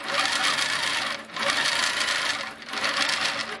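Handi Quilter Infinity 26-inch longarm quilting machine stitching at speed, a steady rapid needle chatter that dips briefly about every second and a half.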